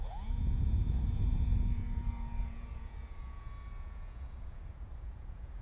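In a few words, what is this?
RC airplane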